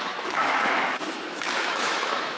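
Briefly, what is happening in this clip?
Ice-hockey skate blades scraping and carving on the ice, with sharp strikes of sticks on pucks and pucks thudding off a goalie's pads during a shooting drill.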